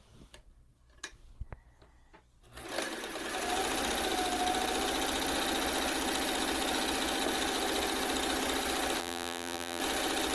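White 173 sewing machine stitching fabric strips. It starts after a few light clicks of fabric handling, winds up to a steady speed, runs evenly for about seven seconds, then stops shortly before the end.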